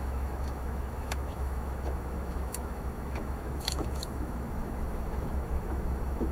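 Fishing reel being cranked to retrieve a deep-diving crankbait: a soft grinding with a few scattered light clicks, a small cluster about four seconds in, over a steady low rumble.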